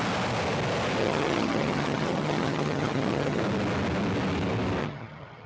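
The SuperDraco abort engines of a SpaceX Dragon 2 capsule firing at full thrust in a pad abort, a very loud, steady rushing noise that cuts off suddenly a little after four and a half seconds in.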